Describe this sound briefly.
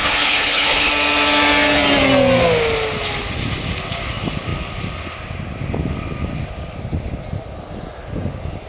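Snowmobile at speed.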